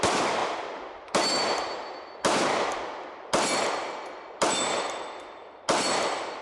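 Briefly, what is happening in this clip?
Glock 19 Gen 2 9mm pistol firing.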